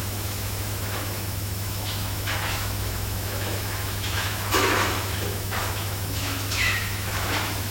students writing an exam. you can hear them thinking
ambience, atmosphere, clasroom, exam, students, university, writing